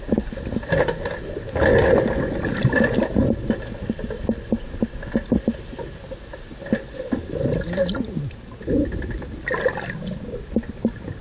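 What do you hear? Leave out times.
Muffled underwater sound through a sealed action-camera housing: irregular knocks and clicks from handling, over a low rumble of moving water with some gurgling and a faint steady hum.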